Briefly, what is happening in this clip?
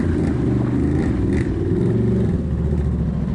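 Can-Am Renegade X mr 1000R's V-twin engine running under load and revving up and down as the ATV works through a flooded, muddy trail.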